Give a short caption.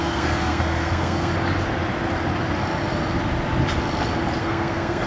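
Drilling rig's diesel engine and hydraulics running steadily while the kelly bar is lowered into the steel casing.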